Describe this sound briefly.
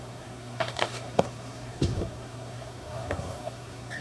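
A fork clinking and scraping against a glass mixing bowl several times while stirring cream into biscuit dough.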